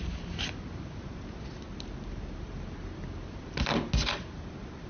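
A modelling tool scratching into soft air-dry clay to score it for joining, then two short sharp handling sounds about four seconds in.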